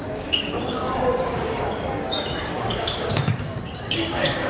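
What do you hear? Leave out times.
A basketball being dribbled on a hardwood gym floor during live play, with sneakers squeaking and indistinct shouts and talk from players, coaches and spectators, all echoing in the gymnasium.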